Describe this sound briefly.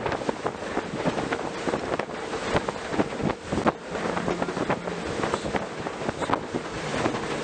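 Motorboat running at speed while towing a banana boat: a steady engine drone under the rush of the wake, with wind buffeting the microphone in many gusty thumps.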